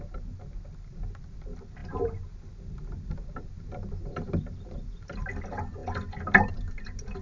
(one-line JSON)
{"title": "Lithuania, Sudeikiai, on pontoon", "date": "2013-05-19 14:10:00", "description": "recorded with contact mics", "latitude": "55.62", "longitude": "25.68", "altitude": "141", "timezone": "Europe/Vilnius"}